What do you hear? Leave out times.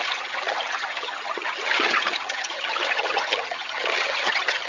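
Shallow rocky stream running and trickling, with irregular splashing as people wade through the water.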